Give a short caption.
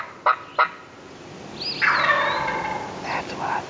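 A run of about eight loud, evenly spaced turkey yelps.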